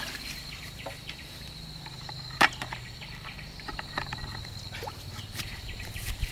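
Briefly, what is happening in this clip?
A steady high-pitched insect drone over a low hum, with scattered clicks and knocks.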